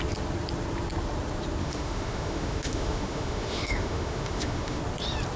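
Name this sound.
kitten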